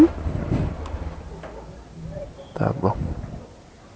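An animal calling: one loud call right at the start, then two shorter calls close together about three seconds in.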